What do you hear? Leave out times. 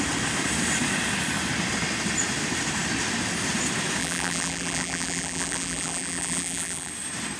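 Loaded railroad tank cars rolling past: a steady, loud rumble and clatter of steel wheels on the rails.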